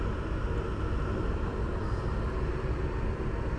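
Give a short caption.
Steady low engine rumble mixed with road and traffic noise.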